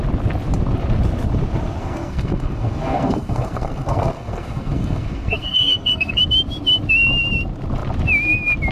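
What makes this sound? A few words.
wind noise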